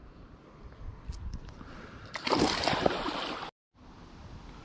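Loud splashing in water lasting about a second, stopping suddenly.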